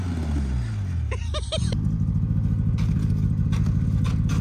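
Snowmobile engine coming off the throttle, its pitch falling as the machine slows to a stop, then idling steadily from about two seconds in.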